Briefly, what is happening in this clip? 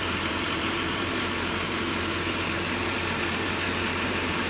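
Claas Jaguar 970 forage harvester with its MAN V8 engine running steadily under load while chopping maize, together with the tractor pulling the chopper trailer alongside.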